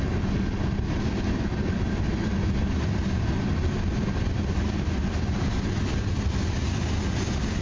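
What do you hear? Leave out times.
Tank cars of a freight oil train rolling past: a steady rumble of steel wheels on the rails.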